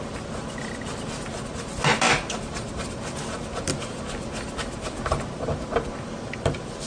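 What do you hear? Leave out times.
Scattered light metallic clicks and clinks of a Phillips screwdriver and small screws against a graphics card's circuit board as the screws are put back in.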